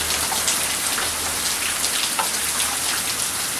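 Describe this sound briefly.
Heavy rain falling steadily, with scattered sharp ticks of individual drops hitting a surface.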